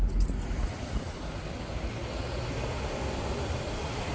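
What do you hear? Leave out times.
Honda Civic four-cylinder engine running while the car moves slowly.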